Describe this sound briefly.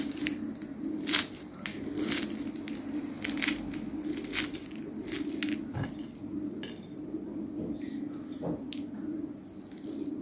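Crisp baked puff-pastry cream-roll shells crackling and crunching as fingers squeeze and break them open.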